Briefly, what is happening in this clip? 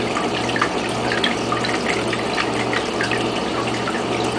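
Aquarium water trickling and dripping steadily, with many small irregular splashes, over a faint low hum that pulses evenly.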